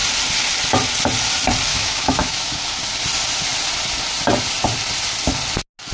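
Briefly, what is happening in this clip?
Chopped tomatoes and onions sizzling in oil in a frying pan as a tadka, stirred with a spatula that clicks and scrapes against the pan every so often.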